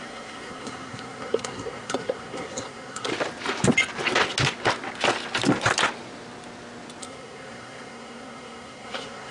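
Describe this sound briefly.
Light clicks and clatter of small metal parts and tools being handled on a workbench while a connector pin is soldered to a wire.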